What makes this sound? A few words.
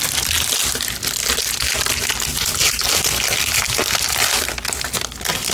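card pack wrapper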